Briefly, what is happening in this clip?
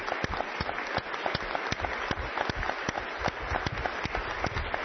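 Many people applauding together, a dense, steady ovation of clapping hands that holds at an even level throughout.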